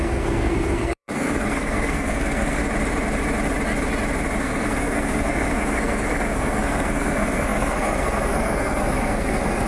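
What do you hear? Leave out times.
Class 47 diesel-electric locomotive's Sulzer 12LDA28 engine idling steadily, heard close up.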